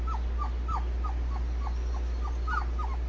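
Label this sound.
puppy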